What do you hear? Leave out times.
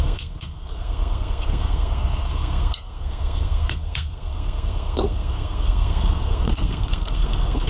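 Light metal clinks and scrapes scattered over a low steady hum.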